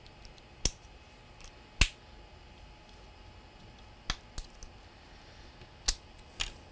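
A Lexar JumpDrive TwistTurn flash drive's plastic casing being pried open by hand with a small blade: a handful of short, sharp plastic clicks and snaps at irregular spacing, the loudest about two seconds in.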